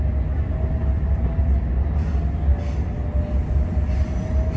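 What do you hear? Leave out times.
Sydney Trains OSCAR (H-set) electric double-deck train heard from inside the carriage as it pulls away and accelerates: a steady low rumble growing gradually louder, under a faint motor whine that rises slowly in pitch.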